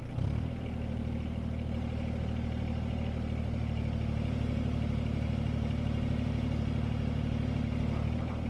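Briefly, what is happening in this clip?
Caterpillar 302.7D CR mini excavator's diesel engine running.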